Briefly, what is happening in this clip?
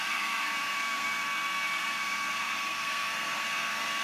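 Kenwood food processor motor running with a steady whine, blending cooked chickpeas with their cooking water.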